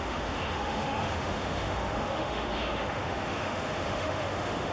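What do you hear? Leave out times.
Steady outdoor background noise with a low rumble and faint steady hums, dotted with brief high chirps of small birds.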